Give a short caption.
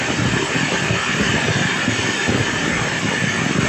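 5 kg electric demolition breaker (0810 type) running free with its motor on, hammering rapidly and steadily, after its carbon brushes were replaced.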